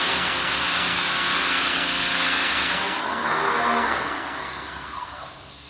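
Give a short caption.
Pressure washer spraying in three long bursts: the hiss of the high-pressure jet over a steady hum from the pump, stopping between bursts.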